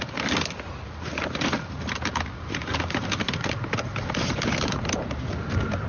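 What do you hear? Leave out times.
Phone and microphone being handled and fumbled with while the mic is plugged in.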